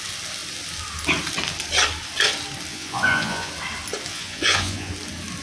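A metal spoon scrapes and knocks against a non-stick kadai as cooked capsicum bhurji is scooped into a bowl. There are several sharp scrapes and clinks, strongest near the middle, over a faint steady sizzle from the pan.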